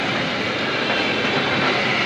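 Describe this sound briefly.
Freight train passing close by.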